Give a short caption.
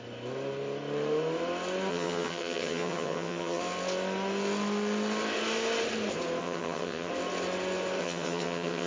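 BMW E30 318is's four-cylinder engine heard from inside the cabin, revving hard through the gears.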